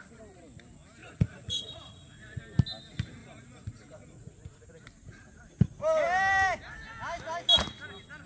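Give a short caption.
A jokgu ball being kicked and bouncing on the court during a rally.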